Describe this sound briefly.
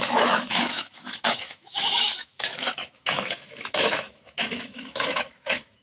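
Inline skate wheels rolling over a rough paved road, a gritty, uneven rattle full of small clicks.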